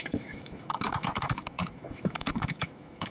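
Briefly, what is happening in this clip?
Typing on a computer keyboard: quiet clusters of quick keystrokes separated by short pauses.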